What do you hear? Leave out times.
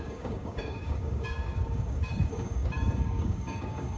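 Narrow-gauge train cars rolling slowly, heard from on board.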